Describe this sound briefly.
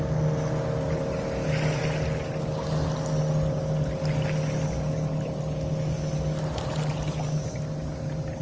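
Steady low drone of a boat engine out on the water.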